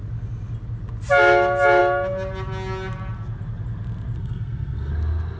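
A multi-tone air horn blown twice in quick succession about a second in, then fading over the next second or so. Under it runs a steady low engine rumble.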